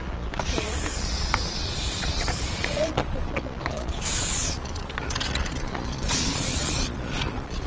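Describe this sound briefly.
An aerosol spray paint can spraying against a concrete wall in hissing bursts.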